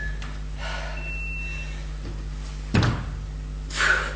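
A single thud about 3 s in as a person drops into the plank of a burpee on a wooden floor, followed about a second later by a sharp exhale. A steady low hum runs underneath.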